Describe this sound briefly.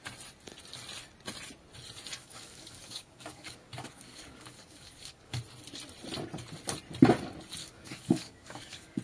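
Irregular knocks, clicks and clattering handling sounds.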